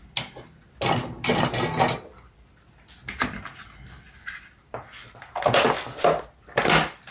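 Small parts and plastic being handled and set down on a workbench: a rustling, clattering stretch, then a few sharper knocks near the end, the last the loudest.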